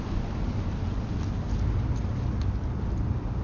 cold and stormy sunday, dry leaves of a bush rustling in the wind
the city, the country & me: march 17, 2013
Berlin, Germany, 17 March, 17:43